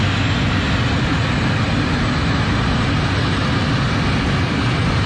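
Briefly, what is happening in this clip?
Loud, steady engine rumble of drag racing cars running.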